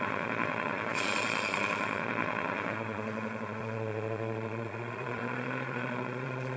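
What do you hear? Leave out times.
Sound-fitted Bachmann Class 55 Deltic model playing its Napier Deltic twin-engine sound through an EM2 speaker.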